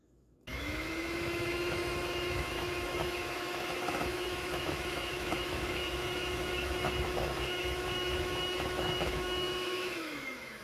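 Master Chef electric hand mixer running at a steady speed, its beaters whipping eggs and powdered sugar into sponge-cake batter in a stainless steel bowl. It starts about half a second in and winds down and stops near the end.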